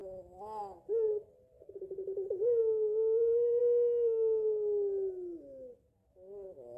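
Puter pelung dove, a long-voiced collared dove breed, giving its drawn-out 'kuwok' coo: a short rising note, then a long low coo that opens with a quick stutter, holds steady for about four seconds and falls away at the end. A new call begins near the end.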